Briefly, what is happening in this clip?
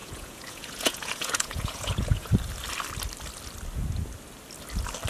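Hands digging through thick wet mud, with irregular wet squelches, splats and slops as handfuls are worked and moved, and a few dull thumps.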